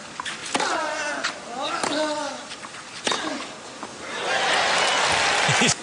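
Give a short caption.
Two tennis points on clay.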